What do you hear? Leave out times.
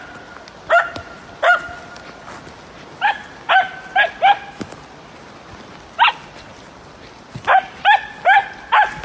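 Finnish Spitz barking: about fifteen sharp, high-pitched barks in irregular runs, a few at a time with short pauses between.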